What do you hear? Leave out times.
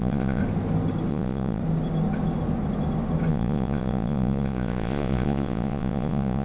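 Isuzu Erga non-step city bus (2TG-LV290Q3) running, heard from inside the passenger cabin: a steady diesel engine drone with a few brief knocks and rattles.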